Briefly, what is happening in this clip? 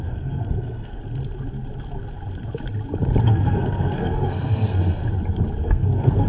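Scuba diver breathing underwater through a regulator, heard muffled through the camera housing.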